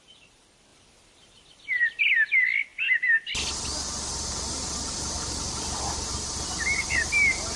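A songbird singing short whistled phrases that slide up and down, a run of them about two seconds in and again near the end. A little over three seconds in, a steady hiss starts abruptly and carries on under the birdsong.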